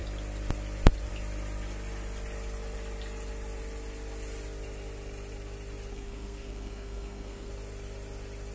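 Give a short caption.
Aquarium filter pump humming steadily, with water moving in the tank.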